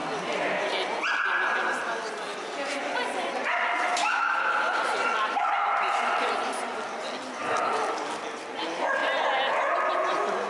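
A dog barking and yipping in repeated high-pitched calls while it runs an agility course.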